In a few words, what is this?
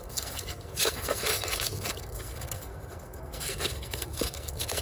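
clicks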